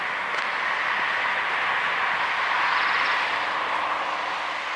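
Pintsch Bamag half-barrier level crossing clearing after a train: a steady rushing noise runs while the barrier booms rise, with a few short bird chirps near the end.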